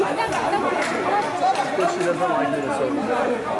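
Spectators chattering, many voices talking over one another in a large indoor hall, with one sharp knock just before the end.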